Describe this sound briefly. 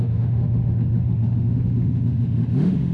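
Chevrolet Monte Carlo engine idling loudly with a steady, deep note.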